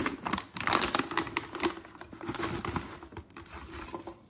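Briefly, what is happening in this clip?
Dishwasher detergent pods being poured from a crinkling plastic bag into a glass jar.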